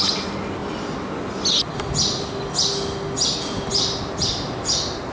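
A small bird chirping, a short high call repeated about twice a second.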